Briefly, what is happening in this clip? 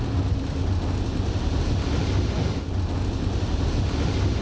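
Steel roller coaster train running along its track: a steady rolling rumble of wheels on rail, with abrupt shifts in level several times.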